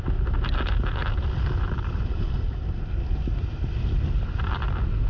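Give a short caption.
Wind buffeting the microphone in a constant low rumble while a windsurf board under sail moves through the water.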